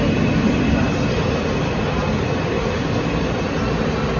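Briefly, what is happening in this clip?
Rumble of an R160 subway car's wheels and running gear heard from inside the car as it brakes into a station.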